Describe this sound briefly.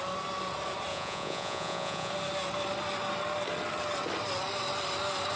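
Huina 1561 1/14-scale RC ladder fire truck driving on a concrete floor: the steady whine of its electric drive motor and gears, getting louder as it comes closer.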